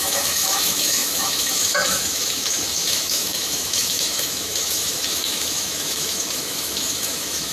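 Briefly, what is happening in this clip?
Food sizzling in a steel pot over a gas flame while it is stirred with a wooden spoon, with a few light knocks of the spoon against the pot.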